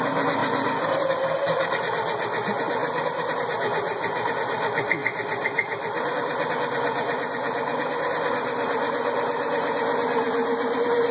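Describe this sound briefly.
Razor Pocket Rocket electric mini bike's motor and chain drive running flat out while its tyre spins and scrubs against a concrete floor in a burnout: a continuous whine whose pitch wavers up and down.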